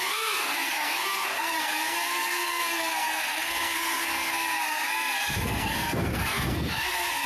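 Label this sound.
drone motors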